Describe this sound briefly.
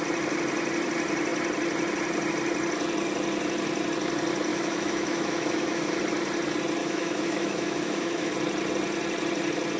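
Small benchtop metal lathe running steadily with a strong motor hum while turning a long taper on a steel rod held between centres.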